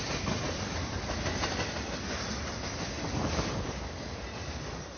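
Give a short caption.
CSX intermodal freight train's flatcars, loaded with highway trailers, rolling past close by: a steady rumble of steel wheels on rail with a rapid clickety-clack over the rail joints.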